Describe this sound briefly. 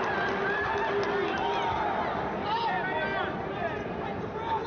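Crowd in a large arena: a steady hubbub of many voices.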